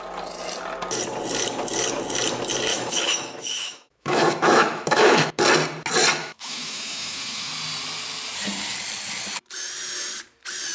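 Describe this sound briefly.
Electric drilling through the steel tang of a cleaver and its wooden handle scales, heard as a series of short, cut-together bursts that start and stop abruptly.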